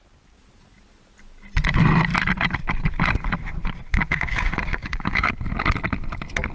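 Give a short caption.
Handling noise from a small action camera being picked up: fingers rubbing and knocking on the camera right over its microphone.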